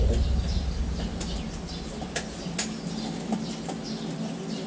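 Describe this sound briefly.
Small birds chirping repeatedly in the background.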